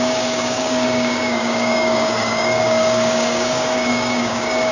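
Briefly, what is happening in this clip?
Upright bagless vacuum cleaner running steadily while being pushed back and forth over a shag rug, picking up scattered dry rice with a crunch. Its motor hum and high whine hold steady.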